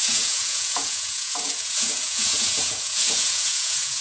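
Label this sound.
frying noodles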